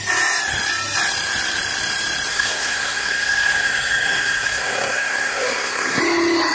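CNC wood lathe running, its cutters turning a wooden bowl blank, a steady machine whine over the noise of cutting. Near the end a whine falls in pitch.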